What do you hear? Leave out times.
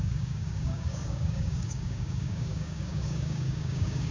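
A motor vehicle's engine running.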